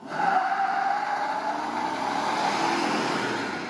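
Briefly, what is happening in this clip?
A GMC Sierra's 6.2-litre V8 on the stock factory air intake under hard acceleration from a standstill, engine and intake noise.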